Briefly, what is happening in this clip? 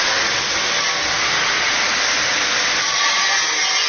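Angle grinder with a thin cutting disc slicing steadily through a galvanized steel sill repair panel, a continuous high screech.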